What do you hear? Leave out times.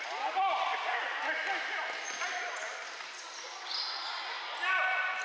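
Live basketball game in a gym: the ball bouncing on the hardwood court amid players' and spectators' shouting voices.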